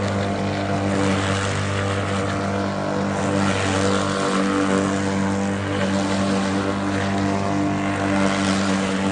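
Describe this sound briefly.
Steady motor drone held at one constant speed, with a low hum that does not change pitch.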